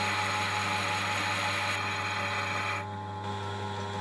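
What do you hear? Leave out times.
Old Craftsman lathe running steadily while a boring bar cuts inside a cast iron backplate, the motor giving a constant hum.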